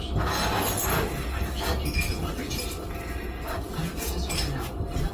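Hands pressing and patting raw ground beef into a burger patty on a paper plate, making soft, irregular squishing pats.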